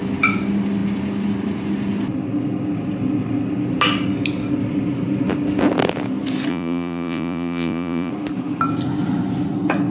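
Kitchen utensils and dishes clink and knock a few times over a steady low hum: a knife against a plate, and a wooden spatula against a steel frying pan near the end.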